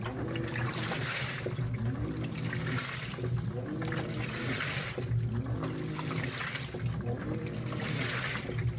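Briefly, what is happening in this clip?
2012 LG top-load washer agitating a large load in its bloom wash action.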